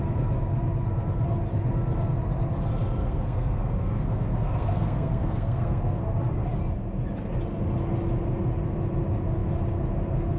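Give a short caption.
John Deere 550K crawler dozer running under load while grading: its diesel engine works steadily, with tracked-machine clatter.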